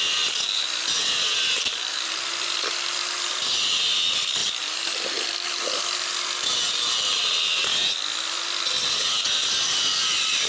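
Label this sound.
power tool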